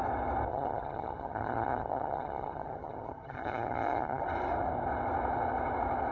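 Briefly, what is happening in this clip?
Simulated V8 truck engine sound from the sound module of a 1:12 RC ZIL-131, running steadily while the model drives.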